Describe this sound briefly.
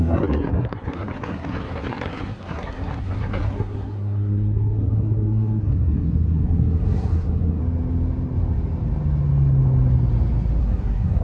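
Car engine and road noise heard from inside the cabin, with tyres on wet pavement.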